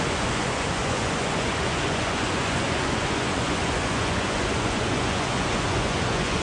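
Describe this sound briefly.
A swollen, fast-flowing rocky stream rushing and churning over boulders, a loud, steady rush of white water with no breaks.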